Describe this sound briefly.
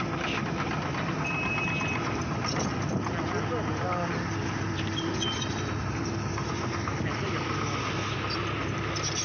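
Komatsu PC200 hydraulic excavator's diesel engine running at a steady pitch.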